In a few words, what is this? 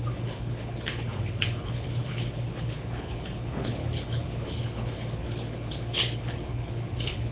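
chewing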